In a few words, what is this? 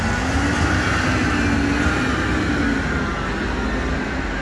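tram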